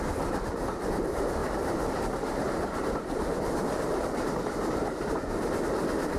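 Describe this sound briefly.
A train running along the track with a steady, loud rumble of wheels on rails.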